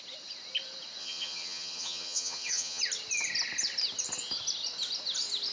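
Several birds chirping with many short, quick notes over a steady high-pitched insect drone, with one buzzy falling call a little past the middle.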